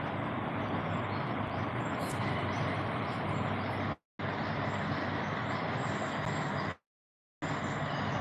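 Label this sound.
background noise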